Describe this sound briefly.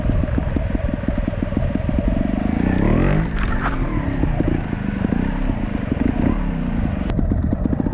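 Trials motorcycle engine running at low speed with repeated blips of the throttle, the revs rising and falling several times, with knocks and clatter as the bike picks its way over rough ground.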